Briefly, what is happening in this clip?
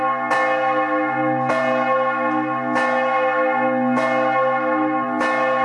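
The church bell 'La Misericordia' in Giotto's Campanile ringing.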